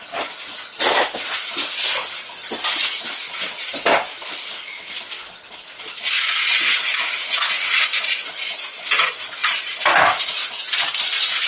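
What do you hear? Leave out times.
Brass parts of a Gustav Becker longcase clock movement handled during disassembly: scattered metallic clicks and clinks as pieces are taken off and set down.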